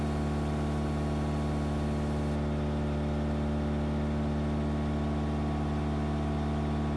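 Single-engine Cessna's piston engine and propeller running steadily in flight, heard from inside the cabin as a constant drone with no change in pitch.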